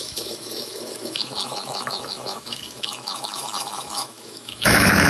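Electric hand mixer beating soft, creamy cookie batter in a plastic bowl: a low buzz with the wet churning of the beaters. It gets much louder shortly before the end.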